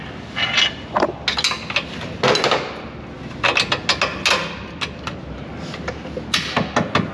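Irregular series of sharp metallic clinks, taps and knocks from hand tools worked against a metal suspension control arm and its frame mount while the bolt holes are wedged into line, a few knocks louder than the rest.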